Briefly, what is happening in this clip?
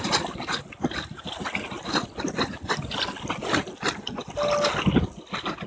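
Choppy water splashing and sloshing near the microphone in irregular slaps.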